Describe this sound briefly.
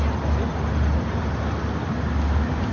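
Steady low rumble of city traffic with an even noisy wash over it, without a break.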